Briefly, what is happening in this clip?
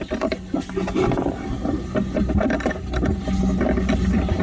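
Irregular clicks and light metallic taps of small metal parts of an automatic freewheeling hub's clutch assembly being handled and fitted together.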